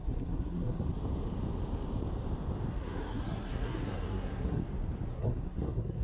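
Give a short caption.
Wind buffeting the microphone over breaking surf.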